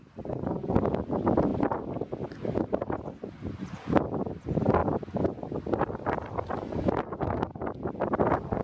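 Strong gusty wind buffeting the microphone, a rumbling noise that surges and drops every second or so. The strong wind is, the uploader guesses, from a passing typhoon.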